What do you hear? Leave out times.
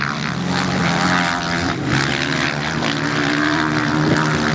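Several off-road motorcycles racing on a sand track, their engines running hard, the note rising and falling as the riders open and close the throttle.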